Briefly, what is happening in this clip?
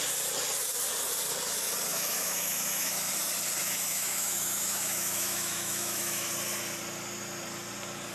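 A machine running steadily with a low hum, under a constant rough hiss with rubbing noises.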